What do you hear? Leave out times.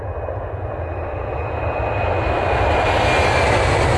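Aircraft approaching: a rushing engine noise swelling steadily louder, with a faint high whine slowly falling in pitch.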